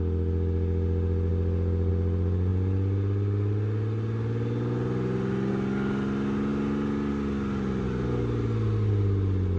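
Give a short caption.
1996 BMW E36 M3's straight-six engine heard at its quad exhaust tips on a cold start.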